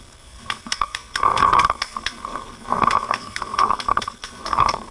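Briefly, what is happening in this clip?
Irregular muffled knocks and rustles with scattered sharp clicks.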